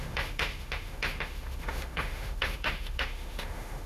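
Chalk writing on a blackboard: a quick, irregular run of sharp taps and short scratches as the words are written.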